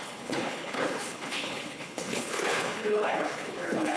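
Footsteps on a hard floor, about two a second, with one louder knock about two and a half seconds in. A brief voice near the end.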